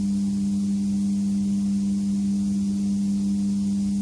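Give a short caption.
Steady, loud machine hum with a low drone, typical of a paint booth's ventilation fans running.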